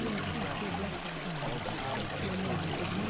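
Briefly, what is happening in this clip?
Steady sound of running water, like a flowing stream, even and unbroken throughout.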